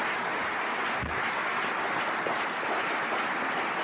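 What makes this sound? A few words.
audience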